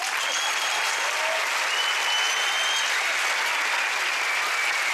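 Theatre audience applauding, the clapping starting suddenly just after the drumming stops, with a few long steady high tones over it.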